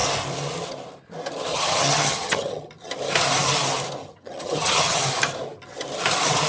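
Silver Reed punchcard knitting machine's main carriage pushed quickly back and forth across the needle bed, knitting plain stockinette rows. Each pass is a rasping slide of about a second, with a click as it turns at the end.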